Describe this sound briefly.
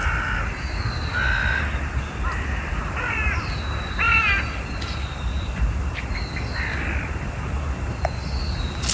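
Wild birds calling: short high chirps scattered throughout.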